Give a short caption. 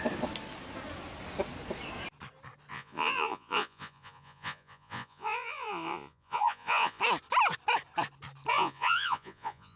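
A string of separate animal calls: a run of short repeated chirps.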